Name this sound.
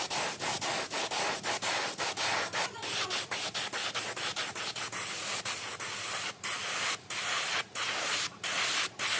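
sanding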